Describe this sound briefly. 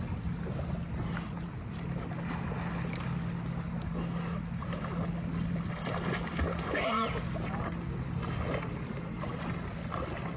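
A swimmer splashing in choppy water beside a sea kayak, with small waves and a steady low hum throughout.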